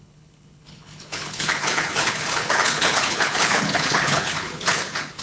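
Audience applauding: many people clapping, starting about half a second in, building quickly and tapering off near the end.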